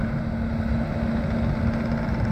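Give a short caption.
Bobcat T770 compact track loader's diesel engine running under load as the machine is worked, the sound swelling and easing with the work.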